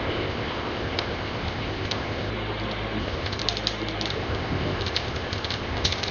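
Mustard seeds dry-roasting in a metal pan, crackling and popping: a few single pops at first, then quick clusters of pops from about halfway, over a steady low hum. The crackle is the sign the seeds are roasted enough.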